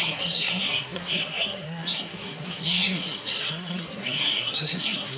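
Caged pet birds chirping and twittering in short, repeated bursts, about one a second.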